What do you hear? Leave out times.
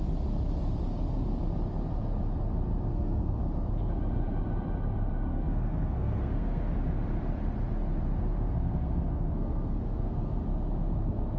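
A steady, deep rumbling drone from an ambient soundtrack. It holds an even level throughout, with no beat or distinct events.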